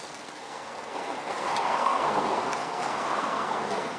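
A vehicle passing close by: its noise swells from about a second in, is loudest around the middle and stays loud near the end.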